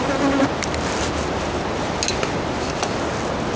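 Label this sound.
fly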